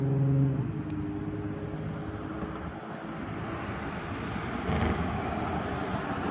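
Engine noise: a steady pitched hum that fades out about half a second in, then a broad rushing noise that swells around four and a half seconds in.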